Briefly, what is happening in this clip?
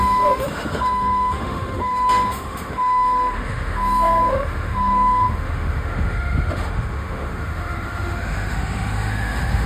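Natural-gas side-loader garbage truck running, its engine rumbling under scattered metal clanks.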